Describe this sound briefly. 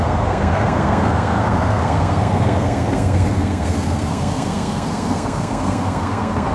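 A passing motor vehicle.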